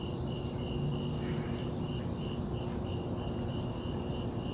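A cricket chirping steadily, about three short, high chirps a second, over low, even outdoor background noise.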